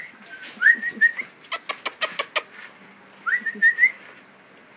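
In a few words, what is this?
puppy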